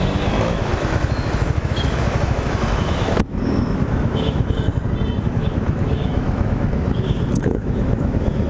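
Road traffic at a standstill: a motorcycle and the surrounding vehicles idling close by as a dense, steady low rumble, with a momentary break in the sound about three and a half seconds in.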